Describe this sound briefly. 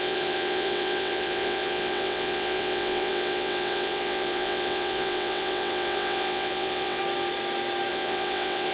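Shaper Origin handheld CNC router running with its dust extractor: a steady whine over a hiss of air.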